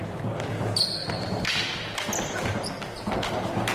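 Two stick fighters' feet thudding and shoes squeaking on a wooden sports-hall floor, with several sharp knocks and voices in the hall behind.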